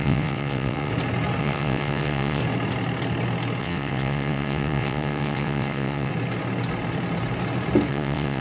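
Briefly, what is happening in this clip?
Costway EP21684 twin-tub mini washing machine on its spin cycle, the motor running with a steady hum. The spin basket is turning slower than it should, which the owner suspects is a slipping belt from the motor to the spinner.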